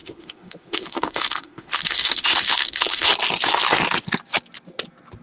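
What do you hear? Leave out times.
A foil trading-card pack being torn open and its wrapper crinkled.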